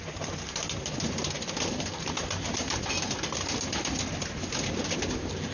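Domestic pigeons at a loft, wings flapping in a run of irregular sharp claps from about a second in, with pigeons cooing underneath.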